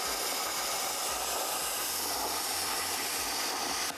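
Handheld plasma cutter torch cutting steel plate: a loud, steady hiss of the arc and air that drops abruptly to a softer hiss about four seconds in.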